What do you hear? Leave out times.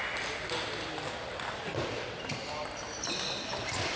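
Celluloid/plastic table tennis ball clicking off bats and the table.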